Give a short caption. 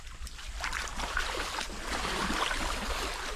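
Water sloshing and splashing as someone wades through a shallow, rocky creek, with wind rumbling on the microphone.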